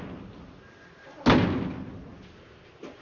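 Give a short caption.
Four irregularly spaced sharp knocks on the wooden post frame.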